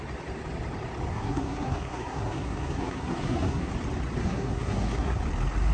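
Heavy diesel engine running and growing steadily louder, with a deep, steady rumble coming in near the end.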